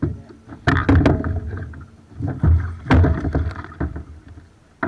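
Handling noise on a plastic kayak: several loud knocks, bumps and rattles in clusters, about a second in, near the three-second mark and again just before the end, as the angler shifts about and casts a baitcasting rod.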